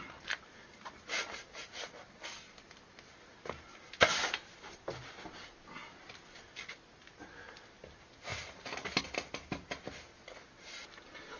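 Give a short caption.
Sharp scrapes and knocks of a trowel working mortar into the joints between stone slabs.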